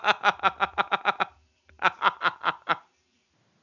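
A man laughing in quick pulses, about eight a second, then pausing briefly and laughing again in a shorter run about two seconds in.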